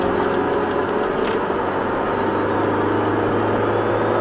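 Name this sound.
car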